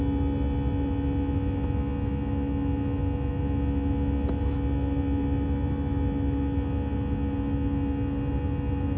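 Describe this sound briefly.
Steady cabin roar of an Airbus A321-212 climbing through cloud after takeoff, from its CFM56 turbofan engines and the rushing air. Several constant hum tones run through it, and there are a few faint ticks.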